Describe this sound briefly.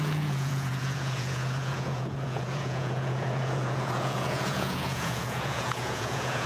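Steady rushing wind and rain noise under a low, steady hum from a running vehicle engine.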